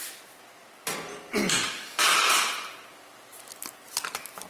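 Handling noise from the camera being moved and clicked back into its mount: bumps and scuffing on the camera's own microphone, one loud rubbing burst near the middle, then a run of quick small clicks near the end.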